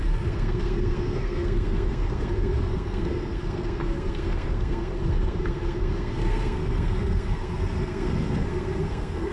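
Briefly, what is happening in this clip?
Bicycle rolling along a paved path, heard through a GoPro camera's microphone: steady wind buffeting and tyre rumble with a constant low hum.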